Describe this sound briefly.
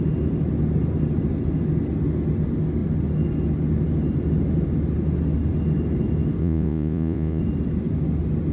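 Cabin noise in an Airbus A321 climbing out: a steady rush of airflow and the drone of its CFM56 turbofan engines.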